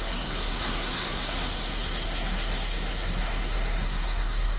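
A small engine running steadily and loudly, with a deep low hum under a bright hiss.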